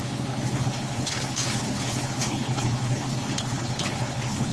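A spatula stirring vegetables and chicken in a metal pot on the stove, with a light sizzle and about six sharp knocks and scrapes of the spatula against the pot, over a steady low hum.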